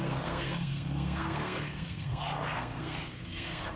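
Hands squeezing and crumbling wet, gritty sand: a gritty crunching and rustling that swells about every two-thirds of a second. A low steady hum runs underneath, strongest in the first second and a half.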